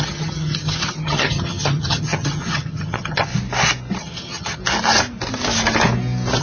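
Paper rustling and rubbing in a string of short, irregular scrapes as sheets are handled and smoothed down on a journal page, with a few louder rustles, one about a second in and another about three and a half seconds in.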